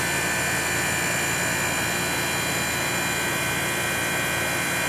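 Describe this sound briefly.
Central air conditioner's outdoor condenser unit running steadily, its fan and compressor droning with several constant tones, while water mist sprays over the coil from misting nozzles fed by a compressor-switched solenoid valve.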